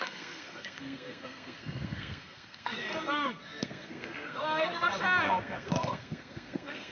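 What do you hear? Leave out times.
Footballers shouting and calling to each other across an open pitch.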